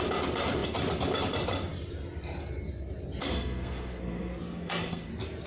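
Lime being zested on a plastic hand grater: quick scraping strokes, about four a second, for the first two seconds. Then two single knocks, about a second and a half apart, near the end.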